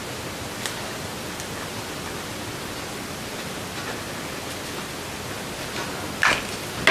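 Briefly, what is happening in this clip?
Steady low hiss.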